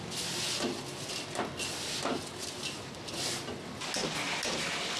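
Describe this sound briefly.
Kitchen work: gloved hands mixing cooked rice in a large stainless-steel bowl, with irregular knocks and clinks against the metal, about seven in all, over a steady background noise.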